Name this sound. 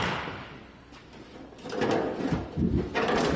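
metal clanking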